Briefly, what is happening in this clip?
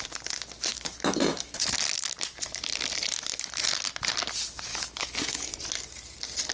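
Packaging of a pet-store hopper box being worked open by hand.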